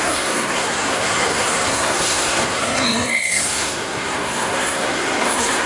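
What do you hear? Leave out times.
Diesel engine of a FAW JH6 tractor-trailer labouring up a steep grade.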